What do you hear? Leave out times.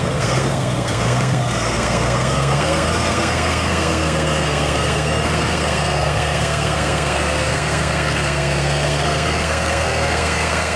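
Fendt tractor's diesel engine running under load as the tractor drives back and forth over a silage pile to pack it down, its pitch stepping up and down.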